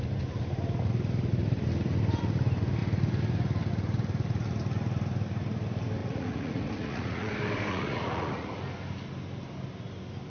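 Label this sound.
engine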